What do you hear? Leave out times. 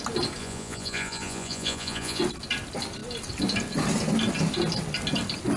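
Wet clicks and drips of marinated raw chicken pieces being handled and lifted out of a metal pot by gloved hands, irregular and fairly quiet.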